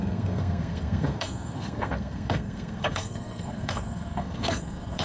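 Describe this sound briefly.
Blacksmith's hand hammer striking glowing adze-axe steel on an anvil, each blow with a short high ring.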